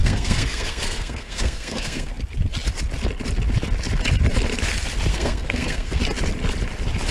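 Mountain bike riding downhill over a rocky, leaf-covered trail: tyres crunching over leaves and stones and the bike rattling over the bumps, with wind rumbling on the microphone.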